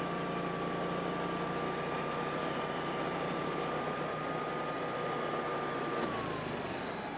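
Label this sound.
sawmill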